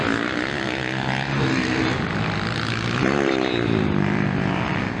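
Motocross dirt bike engines revving across the track, their pitch rising and falling, with one engine climbing sharply a little past halfway.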